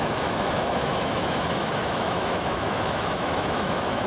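Ocean surf breaking and washing over shoreline rocks: a steady, even rushing of water.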